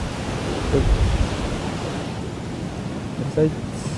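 Steady rushing hiss of wind and gentle surf on a beach, with a low rumble about a second in.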